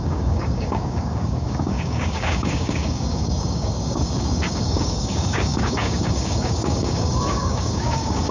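Tennis ball struck back and forth by rackets in a rally, a sharp hit every second or two, the loudest about six and a half seconds in. Between shots there are footsteps on the clay court.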